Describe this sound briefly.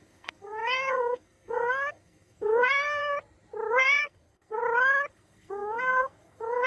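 Animal calls.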